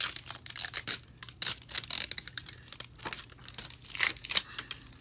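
Plastic packaging crinkling and tearing as a wrapped toy capsule is handled, in irregular bursts of crisp rustles and clicks.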